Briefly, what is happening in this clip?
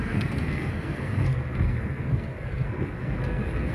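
Steady car cabin noise while driving: engine and tyre-on-road rumble heard from inside the car.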